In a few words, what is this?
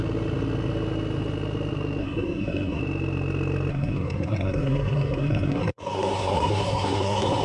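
engine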